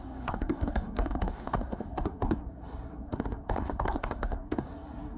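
Typing on a computer keyboard: rapid key clicks in quick runs, with a short lull near the middle.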